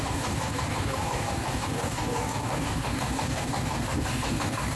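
Boat engine idling with a steady, rapid, even chugging beat.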